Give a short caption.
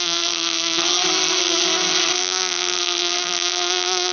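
AE 0.1cc model diesel, a tiny two-stroke fitted with a prototype throttle carburettor, running at high speed.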